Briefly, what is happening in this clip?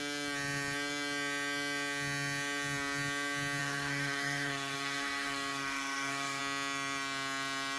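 Two-stroke model aircraft engine: a few sharp clicks as it is flicked over.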